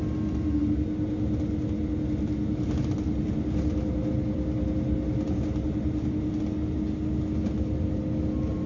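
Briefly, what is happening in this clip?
Cabin sound of a MAZ 205 city bus under way: steady engine rumble and road noise with a constant hum.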